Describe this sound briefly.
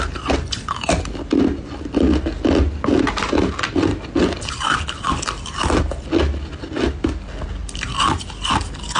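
Hard ice cubes being bitten and chewed: runs of quick, sharp crunches with a few short pauses between mouthfuls.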